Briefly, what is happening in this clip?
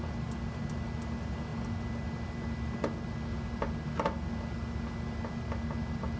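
Scattered small metallic clicks and ticks as a grounding wire, washer and nut are fitted by hand onto a threaded stud on a UPS battery module's sheet-metal panel.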